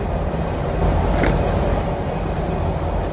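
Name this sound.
spray gun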